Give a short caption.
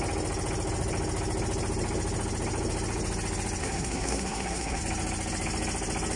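Engine of a small wooden harbour launch running steadily under way, an even drone with a fast, regular pulse.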